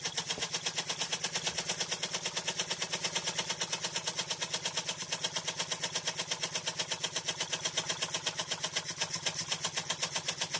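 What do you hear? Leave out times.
Model uniflow steam engine running on compressed air, its exhaust beating fast and evenly.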